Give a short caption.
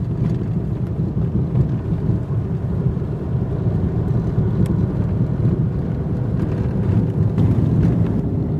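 Steady low rumble of a vehicle's engine and tyres on the road, heard from inside the cab while driving.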